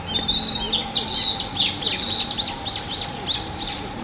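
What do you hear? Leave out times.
A male narcissus flycatcher singing: runs of quick, high chirping and whistled notes.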